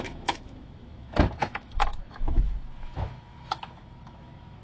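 A string of clicks and knocks from a motorhome cab, with a louder rumble for about a second in the middle, as the driver's door is opened and he climbs out.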